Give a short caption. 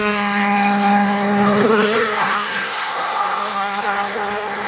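A racing car engine at high revs passes by, its note dropping in pitch as it goes past.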